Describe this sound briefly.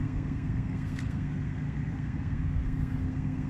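An engine idling steadily, a low even drone with a steady hum.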